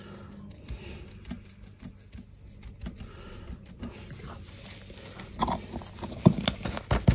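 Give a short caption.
A paintbrush stippling paint onto a test panel.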